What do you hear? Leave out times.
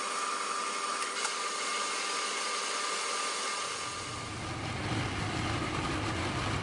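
Belt-driven wood lathe: a few faint clicks.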